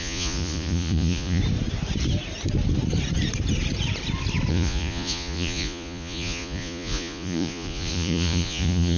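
Light splashing of water around hands and a gill net as small fish are worked free of the mesh, over uneven low rumbling noise, with scattered clicks and faint high chirps.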